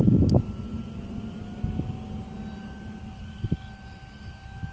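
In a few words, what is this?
RC aircraft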